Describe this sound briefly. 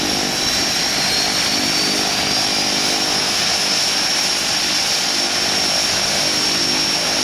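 De Havilland Canada DHC-6 Twin Otter's two Pratt & Whitney Canada PT6A turboprop engines idling after start-up: a steady high turbine whine over the lower drone of the slowly turning propellers.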